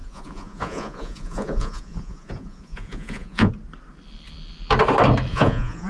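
Fiat Egea's bonnet being lifted and propped open on its plain support rod: scattered light clicks and knocks of metal handling, a sharp click about three seconds in and a louder clatter around five seconds in.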